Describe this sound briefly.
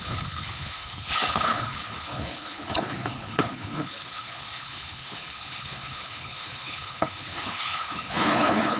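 A steady hiss with a faint high whine, broken by a few knocks and rubs from handling an angle grinder and plugging it in. The grinder motor is not yet running.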